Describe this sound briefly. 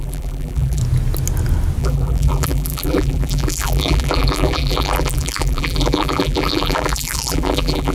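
Mukbang eating sounds: a person chewing and biting sticky wide starch noodles in thick spicy sauce, a dense run of small rapid crackles and clicks.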